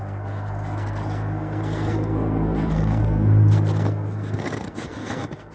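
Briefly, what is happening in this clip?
A red fox chewing and tearing at a soft toy on snow: irregular crackling and scraping clicks.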